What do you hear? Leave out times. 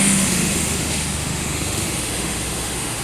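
Car engines idling in a slow queue of traffic.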